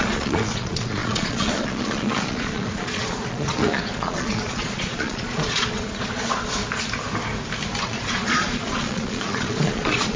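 Several 29-day-old Mudhol hound puppies lapping and chewing soft food from a stainless steel bowl: irregular wet slurping and smacking with small clicks.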